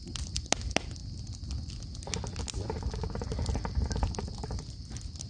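Wood campfire crackling: burning logs give off irregular sharp pops and snaps over a low rumble, with two louder snaps about a second in.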